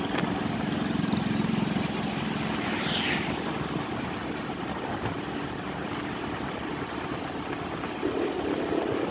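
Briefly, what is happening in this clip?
Steady road and engine noise of a vehicle on the move, with four brief falling whines spread through it.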